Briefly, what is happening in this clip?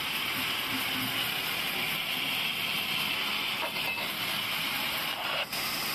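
Large vertical band saw resawing a pine board lengthwise: a steady hiss of the blade cutting through the wood.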